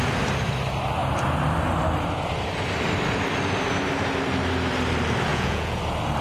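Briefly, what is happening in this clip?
City diesel buses running and passing close by amid street traffic. The low engine drone is steady, with a whooshing rise and fall each time a vehicle goes past, several times over.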